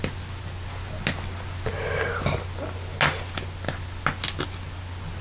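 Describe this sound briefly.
Sharp, irregular clicks and creaks of hands straining to twist the screw lid of a plastic jar, over a low steady hum.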